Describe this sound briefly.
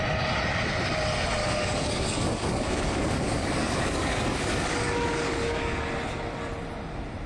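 Twin-engine Boeing 777 on final approach, gear down, passing low overhead.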